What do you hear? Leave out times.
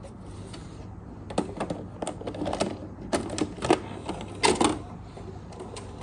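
A Sharp VC-MA30 VHS video recorder taking in a cassette.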